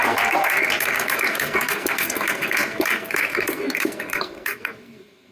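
Small audience applauding, the clapping thinning out and dying away about four and a half seconds in.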